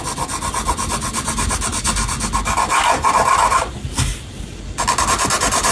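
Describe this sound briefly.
Pencil on paper.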